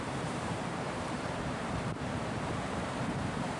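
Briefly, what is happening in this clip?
Whitewater rapids rushing steadily, with some wind buffeting the microphone.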